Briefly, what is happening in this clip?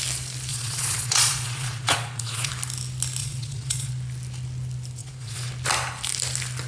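Hands kneading and stretching clear slime packed with foam beads, glitter and sequins in a glass dish.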